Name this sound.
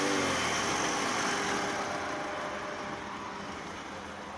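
car engine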